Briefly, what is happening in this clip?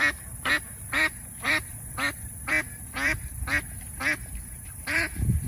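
Waterfowl calling.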